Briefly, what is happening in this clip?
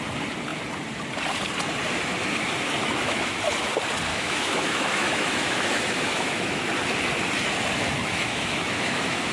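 Shallow seawater rushing and washing over rocks and pebbles at the shore.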